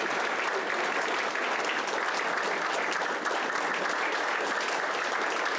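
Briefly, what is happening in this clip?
A room full of people applauding, breaking out all at once and keeping up steadily.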